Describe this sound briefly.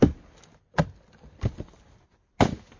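Dry twigs and leaf litter cracking and snapping under a person's hands and feet while crawling out of a tree hollow and climbing over roots and rock.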